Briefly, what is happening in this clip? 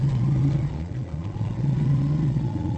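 Motorcycle engine of a Philippine tricycle (motorcycle with sidecar) running steadily while riding along a road, heard from aboard with road and wind noise.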